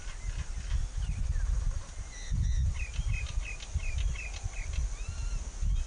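Small birds chirping outdoors in short, quick, repeated calls, over a low gusty rumble.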